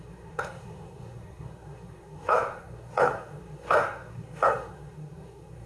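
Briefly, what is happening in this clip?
Cleaver chopping tempeh on a wooden cutting board.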